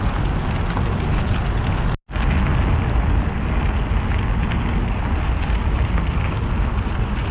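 Wind buffeting the microphone of a camera on a moving bicycle, over the hiss of tyres rolling on wet pavement. The sound cuts out for an instant about two seconds in.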